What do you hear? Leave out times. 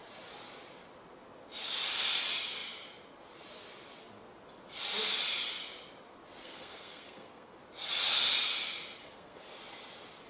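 A lifter breathing forcefully through barbell bench press reps.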